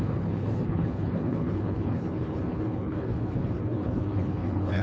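Steady rumble of road and engine noise inside a moving car.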